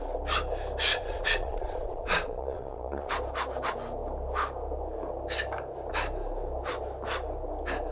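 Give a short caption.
A steady low droning ambience with many sharp, irregular clicks and crackles scattered over it.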